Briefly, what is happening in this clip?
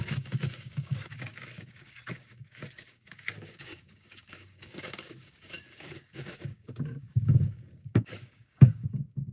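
Plastic stretch wrap crackling and tearing as it is pulled off a motorcycle frame.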